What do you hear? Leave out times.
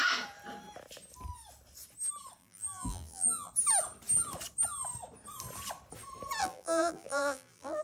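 A litter of young standard poodle puppies playing together: many short, high falling squeals and yips mixed with small growls. Scattered sharp knocks and clicks come throughout.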